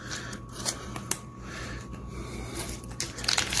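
Hands handling a stack of trading cards, then the crinkling foil wrapper of an Upper Deck fat pack: a scatter of short crackles and clicks, busier near the end.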